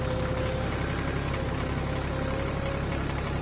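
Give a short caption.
Toy radio-controlled excavator running steadily with an engine-like hum as it moves its arm and bucket.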